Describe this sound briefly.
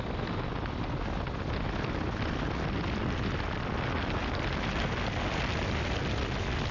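Wind buffeting the microphone of a moving motorcycle at about 50 to 70 km/h, a loud, steady rush heaviest in the low end, with the bike's engine and tyre noise underneath.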